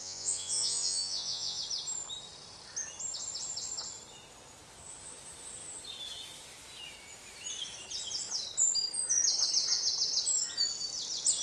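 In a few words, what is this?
bird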